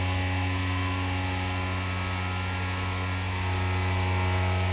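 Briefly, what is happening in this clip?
Epoxy granite vertical CNC mill cutting metal under flood coolant: a steady, strong low hum with many even tones stacked above it, over the hiss of coolant spraying onto the work.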